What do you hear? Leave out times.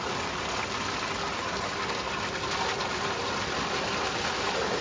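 Big Brute industrial vacuum cleaner running, a steady motor hum under a loud rush of air.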